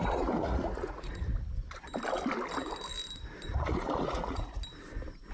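Water splashing in three short bursts, about a half, two and a half and four seconds in.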